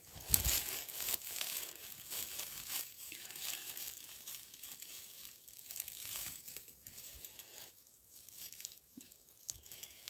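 Rustling and crackling of moss, twigs and dry forest litter as a gloved hand pulls and picks wild mushrooms, with many small irregular crackles that thin out after about seven seconds.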